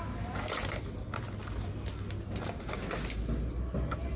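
Irregular light clicks and taps from handling a multimeter and its test leads, over a low steady hum.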